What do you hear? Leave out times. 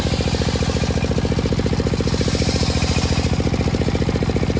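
Homemade table circular saw ripping a teak log lengthwise.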